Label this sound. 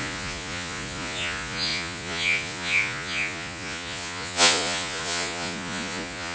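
bird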